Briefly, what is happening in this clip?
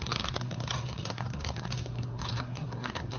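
Plastic bread wrapper crinkling as it is handled and opened, a run of short, irregular crackles.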